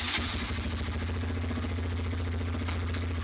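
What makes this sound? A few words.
motorcycle engine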